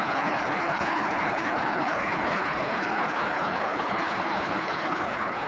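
Mountain brook rushing and cascading over boulders in whitewater, a steady, loud rush of water.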